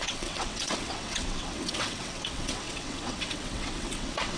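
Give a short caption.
Wood fire crackling.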